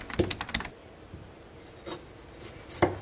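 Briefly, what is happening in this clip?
Chef's knife cutting through a firm green tomato and knocking on a bamboo cutting board.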